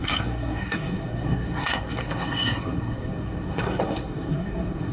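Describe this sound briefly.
Hand file rasping on the steel spine of a knife blade clamped in a vise, cutting the notches in the spine.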